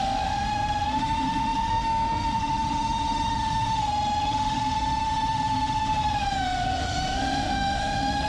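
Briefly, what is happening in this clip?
Small drone's electric motors and propellers whining in flight.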